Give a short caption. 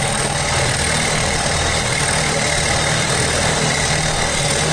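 Cordless drill boring a 1-inch hole through exterior house siding.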